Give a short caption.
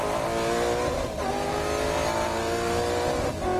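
Onboard sound of a racing car's engine, heard from the cockpit, with its note climbing again and again under acceleration and falling away under braking and lift-off through the corners.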